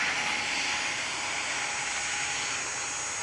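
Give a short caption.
ATR 72-600 turboprop airliner landing.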